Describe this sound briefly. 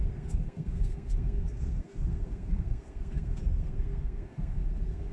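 Jet airliner taxiing after landing, heard inside the cabin: a low rumble that rises and falls, with a steady hum over it.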